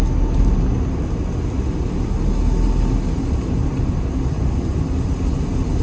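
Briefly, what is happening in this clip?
Car driving along a forest road, heard from inside the cabin.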